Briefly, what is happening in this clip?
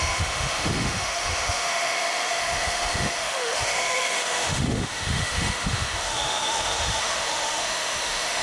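Battery-powered electric chainsaw running steadily through a log, a continuous motor and chain whine with several steady tones and no engine note, fed gently rather than forced into the cut.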